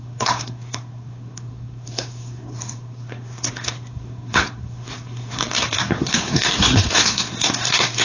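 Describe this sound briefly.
A Panini Mosaic football card pack's foil wrapper being torn open and crinkled.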